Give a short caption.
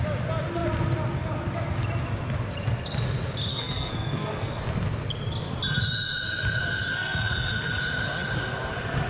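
Basketball being dribbled on a hardwood court in a large echoing hall, with players' voices calling out and high squeaks from shoes on the floor.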